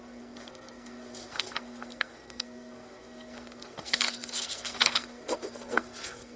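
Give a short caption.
Pages of a paperback book being turned and flicked by hand.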